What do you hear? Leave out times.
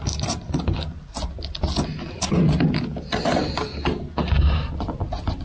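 Close handling noise: irregular scrapes, clicks and knocks with a few dull thumps, as hands and camera work along the body of a VW T2 Bay camper van around its brittle window rubber.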